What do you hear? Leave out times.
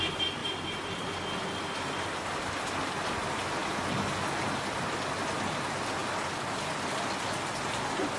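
Heavy rain falling steadily, splashing on wet ground and into water-filled metal basins.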